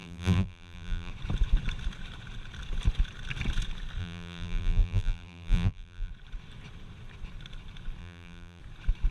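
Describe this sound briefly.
Mountain bike rolling fast down a dirt jump trail: a steady low rumble of the ride, broken by irregular sharp clatters and knocks as the bike hits bumps and landings.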